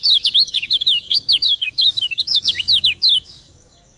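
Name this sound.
white-eye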